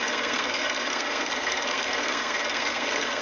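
Mini lathe running while 3000-grit sandpaper is held against a spinning brass workpiece to finish it: a steady, even rubbing hiss.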